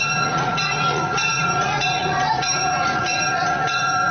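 EMD GP7 diesel locomotive's bell ringing steadily, about two strikes a second, as the locomotive rolls in to the platform, with the diesel engine running underneath.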